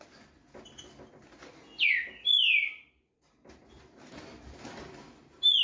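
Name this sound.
songbird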